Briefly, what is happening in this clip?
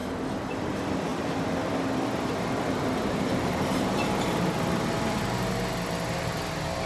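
A small cab-over rear-loader garbage truck driving past with its engine running. It grows louder to a peak late on, and its engine pitch falls as it goes by.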